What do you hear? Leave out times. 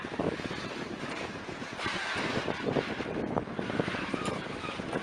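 Loaded freight boxcars of a heavy, slow-moving grain train rolling past: a steady rumble of steel wheels on rail, broken by frequent clicks and clanks as the wheels cross the rail joints.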